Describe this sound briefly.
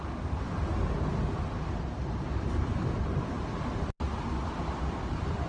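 Cabin noise of a fast passenger ferry under way: a steady low engine rumble with water and wind hiss, broken off by several sudden cuts.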